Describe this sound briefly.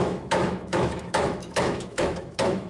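Hammer blows on the rusted steel cab mount of a 1966 Ford F100 as a cut piece is knocked loose. Scattered metal clanks and scraping come first.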